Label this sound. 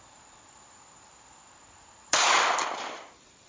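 pistol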